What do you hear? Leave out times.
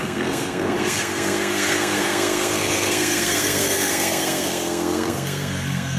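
Supermoto motorcycle engine revving up and down as it is ridden around, pitch rising under acceleration and dropping off between pulls.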